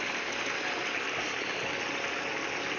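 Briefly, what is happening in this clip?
A steady rushing hiss of outdoor noise that stays even throughout, with a few faint, brief tones drifting through now and then.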